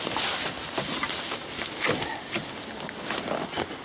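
Dry grass and turf rustling and crackling as it is trampled and handled, with scattered sharp crackles, the loudest about two seconds in.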